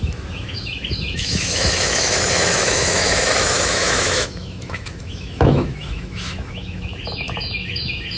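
Aerosol whipped-cream can spraying: a steady hiss of about three seconds that cuts off sharply, then a single knock. Birds chirp in the background.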